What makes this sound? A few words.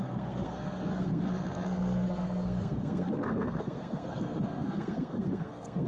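light aircraft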